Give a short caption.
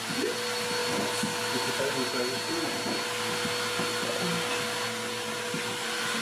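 Steady mechanical drone: an even hiss with a low hum and several steady tones under it, from a running motor-driven machine, with faint short sounds over it.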